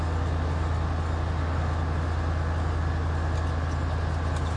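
Inside the cab of a 1989 Chevy Suburban on the move: a steady low engine and road drone, with a few faint ticks.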